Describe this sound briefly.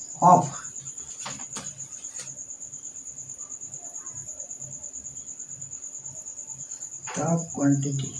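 A cricket chirping steadily, a continuous high-pitched pulsing trill.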